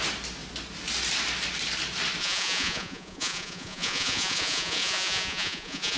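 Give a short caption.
Newspaper pages rustling as they are turned and opened out, in several separate bursts.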